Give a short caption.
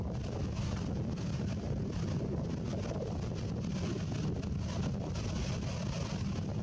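Steady wind noise buffeting the microphone, over the wash of surf breaking on the beach.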